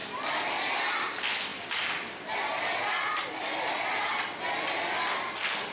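A class of young children singing or chanting together in unison, in phrases about a second long with short breaks between them, and thumps mixed in.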